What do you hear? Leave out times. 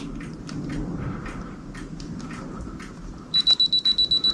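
Canon DSLR.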